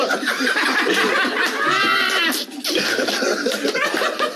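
A small group of men laughing hard and shouting over one another, with a high-pitched yell about two seconds in.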